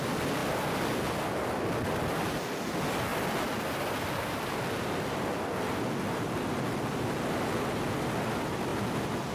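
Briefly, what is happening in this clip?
Steady rush of wind buffeting the microphone, mixed with the rolling noise of a Buggy Rollin wheeled suit's inline-skate wheels on asphalt during a fast downhill run.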